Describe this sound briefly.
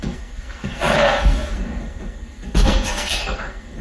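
Scattered knocks and scrapes of a hand and a small flathead screwdriver against a stainless steel sink backsplash, about six separate ones, as a wall-mount faucet's lock nuts are tightened from behind.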